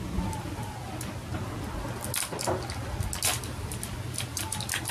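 Plastic wrapping being picked and peeled off a small plastic toy capsule with fingernails: scattered crinkles and clicks, with louder ones about two and a half and three and a half seconds in and a cluster near the end.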